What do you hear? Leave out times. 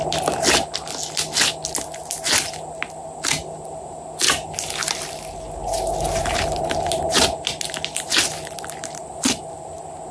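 Glossy glitter slime being kneaded, pressed and stretched by hand, giving irregular sharp pops and clicks as trapped air pockets burst.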